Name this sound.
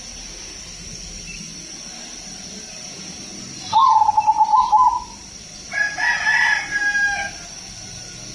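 zebra dove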